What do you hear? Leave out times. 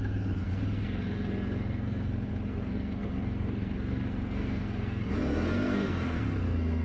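Can-Am Renegade XMR 1000 ATV's V-twin engine running at a steady low speed on the trail.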